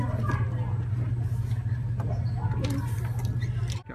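Steady low hum with faint, indistinct voices and small handling clicks in a room.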